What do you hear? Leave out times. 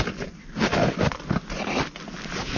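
Close handling noise.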